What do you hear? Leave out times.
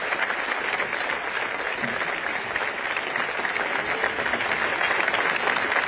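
Large crowd applauding steadily.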